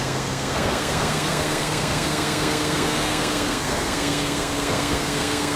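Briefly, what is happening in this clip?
Onboard sound of a radio-controlled model airplane in flight: its motor and propeller running with a steady hum under rushing wind on the camera.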